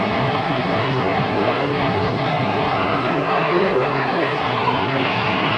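Roller skate wheels rumbling steadily on the banked track as the pack circles, with arena crowd noise mixed in.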